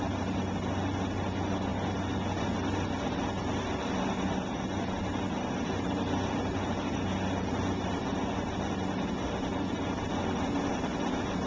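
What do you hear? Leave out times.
Beechcraft King Air's twin turboprop engines and propellers running through final approach: a loud, even drone with a steady low hum.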